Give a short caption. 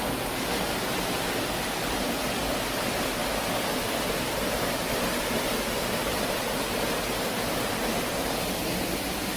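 Waterfall's falling water rushing steadily over rock into a pool.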